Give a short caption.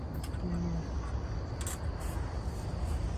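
Crickets chirping steadily in the background over a low, steady rumble, with a couple of faint clicks.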